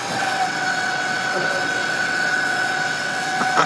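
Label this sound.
hydraulic pump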